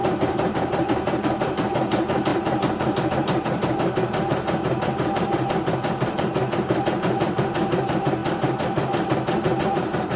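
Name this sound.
embroidery machine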